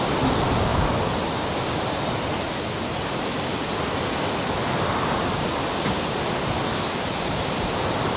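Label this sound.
wind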